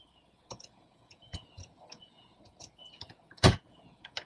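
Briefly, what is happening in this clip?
RV entry door's lock hardware being worked by hand with a key.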